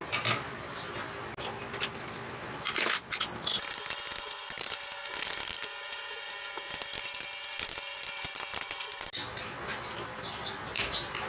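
Light metallic clinking and tapping: a spanner and bolts knock against the steel plate and the motor's mounting foot while the motor is bolted down. The clinks come thickest from about three seconds in until a little past nine seconds, with a faint metallic ringing between them.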